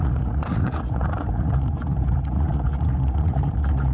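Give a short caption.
Road bike rolling along paved road, with steady wind rumble on the microphone mounted by the wheel, tyre noise, and frequent small clicks and rattles from bumps.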